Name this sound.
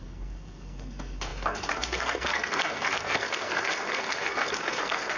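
applause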